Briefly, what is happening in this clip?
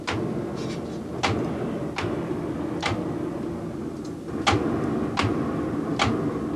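Raku kiln fire burning under a forced draught from hand-worked bellows.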